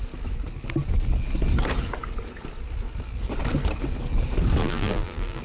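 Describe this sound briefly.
Mountain bike riding down a wet trail: a steady rumble of tyres and air, broken by frequent sharp knocks and rattles from the bike over bumps.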